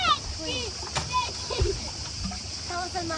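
Swimmers splashing in calm sea water close to a boat, with a steady wash of water and several short, high shouts of children scattered through it.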